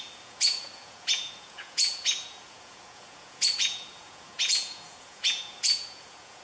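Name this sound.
songbird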